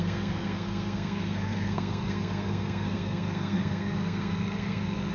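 Steady low electrical hum from a running appliance, even and unchanging, with a faint tick about two seconds in.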